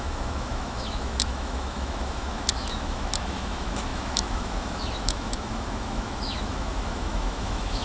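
Steady hiss of falling rain with a few sharp clicks, a low rumble underneath, and a bird calling short high chirps that slide downward, one every second or two.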